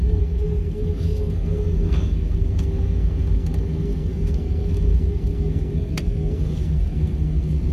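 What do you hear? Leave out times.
Airliner cabin noise while taxiing after landing: a steady low rumble of the jet engines at low power and the wheels rolling on the pavement, with a steady hum that fades in and out.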